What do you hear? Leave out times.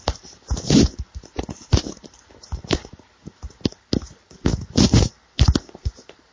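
Fingertips tapping on a phone's touchscreen while typing on the on-screen keyboard, picked up by the phone's own microphone as irregular bursts of soft knocks and rustles separated by short pauses.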